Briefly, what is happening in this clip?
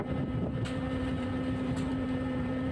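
Fishing boat engines and winch running loud and steady, with wind on the microphone.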